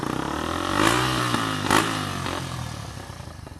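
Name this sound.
motorcycle exhaust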